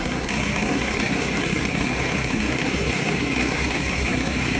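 Motor-driven sugarcane juice crusher running steadily, with a higher whine joining about half a second in. It cuts off at the end and winds down.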